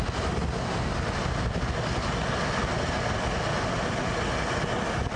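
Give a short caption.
Steady road and wind noise inside a car travelling at highway speed, dominated by a low rumble.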